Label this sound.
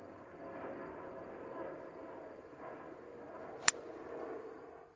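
golf club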